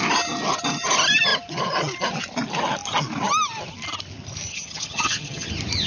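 Rhesus macaques feeding on puffed snacks: close crackling and rustling from the food, with two short, high, rising-and-falling squeaky calls about one and three seconds in.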